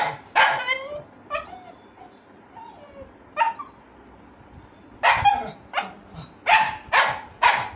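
Small puppy barking: two sharp barks right at the start, a few scattered single barks, then a quick run of about six barks in the second half.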